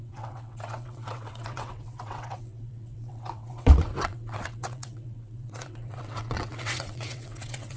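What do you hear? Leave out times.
Fast-food paper packaging crinkling and tearing as it is handled and opened, in bursts.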